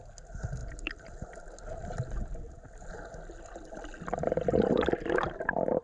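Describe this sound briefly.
Underwater sound heard through an action camera's housing: a steady crackle of sharp, irregular clicks.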